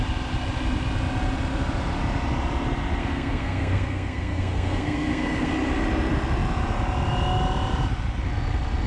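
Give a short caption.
KTM 790 Adventure motorcycle's parallel-twin engine running under way, over a steady low rumble.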